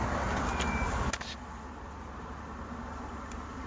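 Steady low hum and hiss inside a car cabin that cuts off sharply just over a second in, leaving a quieter steady hum.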